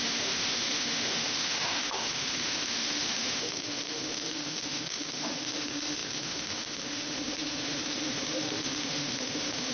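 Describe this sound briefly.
Cubes of marbled beef sizzling steadily on a hot steel teppanyaki griddle, with a few light clicks of the metal spatula and fork against the plate.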